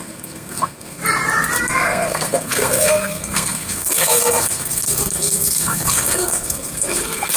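Water poured from a bowl over a bather and splashing onto a concrete slab, in two loud pours: a short one about four seconds in and a longer one about seven and a half seconds in. Animal calls are faintly heard early on between the pours.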